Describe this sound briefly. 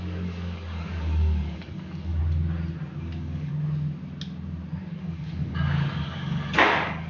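A steady low rumble that rises and falls.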